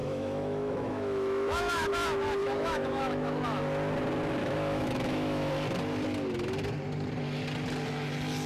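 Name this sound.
car engine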